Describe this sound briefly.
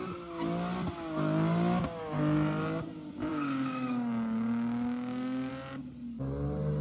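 Car engine revving hard, its pitch climbing and falling over and over with brief drops as the throttle is lifted, while the tires squeal and skid as the car drifts.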